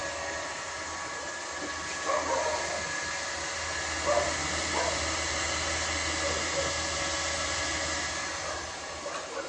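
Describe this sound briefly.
Boxer Migflex 160 inverter MIG welder switched on.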